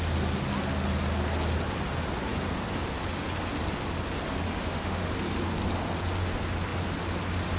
enge, am gottfried-keller-denkmal